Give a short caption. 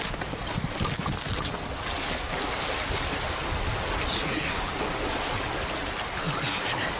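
Steady rush of a fast-flowing creek with wind on the microphone.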